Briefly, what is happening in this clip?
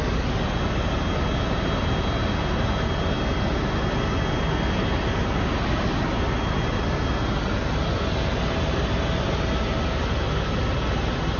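Helicopter in flight heard from inside its cabin: a loud, steady rumble of rotor and engine, with faint steady high tones over it.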